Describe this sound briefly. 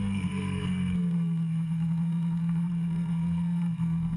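Sport motorcycle engine heard from a camera mounted on the bike, running hard on track.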